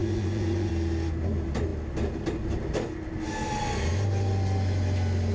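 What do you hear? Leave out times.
MG Midget's four-cylinder race engine heard from inside the stripped cabin, running with a steady note under load.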